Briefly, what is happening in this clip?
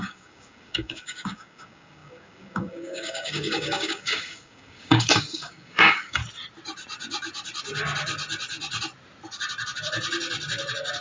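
Colored pencil scratching faintly across paper in runs of shading strokes. Scattered sharp clicks and knocks come between the runs.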